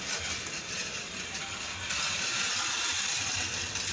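Small toy train running down a long plastic toy track: a steady high hiss of its wheels on the plastic with light clicks, a little louder about two seconds in.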